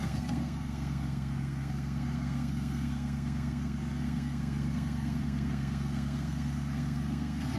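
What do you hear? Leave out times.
Diesel engine of heavy earthmoving equipment running steadily at a constant speed.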